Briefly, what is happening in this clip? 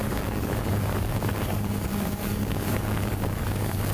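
Quadcopter drone's motors and propellers buzzing steadily, the pitch of the hum shifting a few times as it manoeuvres, with some wind on the microphone.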